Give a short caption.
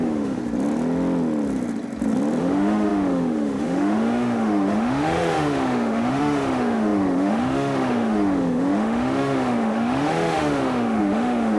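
Car engine running with its carburetor removed, fed gasoline by hand from a syringe straight into the intake manifold.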